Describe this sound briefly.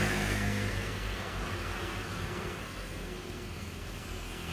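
A motor vehicle engine running.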